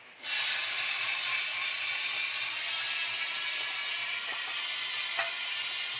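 Compressed air blasting into a split half-inch garden hose pushed down a generator's fuel tank, a loud steady hiss that starts about half a second in. The air jet through the split sucks sand and rust up out of the tank.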